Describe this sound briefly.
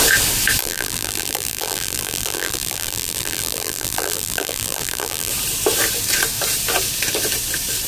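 Curry masala frying and sizzling in a nonstick pan while a steel spoon stirs it, scraping and clicking against the pan.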